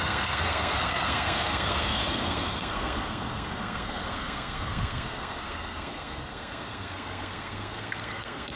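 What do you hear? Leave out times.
Keikyu 1000-series electric trains running past, wheels clattering in a steady rhythm over the rail joints.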